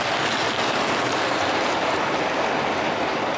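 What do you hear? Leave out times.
HO scale model freight train of coal cars rolling past on the track: a steady rolling rattle of small metal wheels on the rails.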